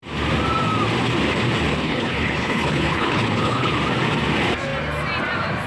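Fairground ambience, starting after a second of silence: a dense wash of crowd voices and ride machinery, with a few short rising-and-falling high tones over it. About four and a half seconds in it cuts abruptly to a slightly quieter, different mix.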